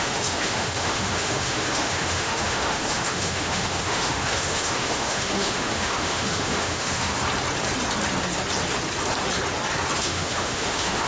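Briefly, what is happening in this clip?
Steady rain falling, a continuous hiss with many small drop patters and no change in level.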